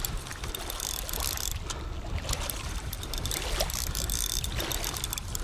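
Wind rumbling on the microphone over river water at the shore, with faint clicking from the fishing reel while a hooked carp is played on the rod.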